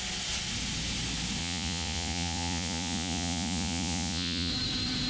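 A vertical machining centre's spindle is running an end mill that mills a round hole into a metal plate, a steady loud machine noise. A high whine sets in about four seconds in, as the cutter is into the cut.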